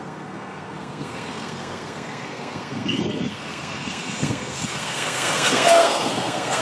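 Electric E-Revo RC monster truck on HPI Phaltline tyres driving on asphalt: motor and gear whine rising in pitch as it speeds up, over tyre noise. It grows louder as the truck comes close and is loudest about five and a half seconds in.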